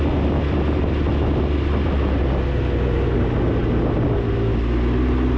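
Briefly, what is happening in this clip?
Can-Am Ryker 900's three-cylinder engine running under way.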